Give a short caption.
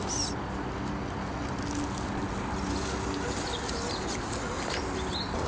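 Axial Honcho RC crawler's brushed 35-turn electric motor and gears humming at crawling speed, the pitch stepping up and down a few times with the throttle. Birds chirp in the background.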